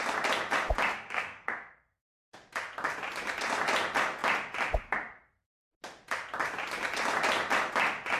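Recorded applause, three bursts of crowd clapping each about two and a half seconds long and cutting off abruptly into silence, each with one sharp click partway through.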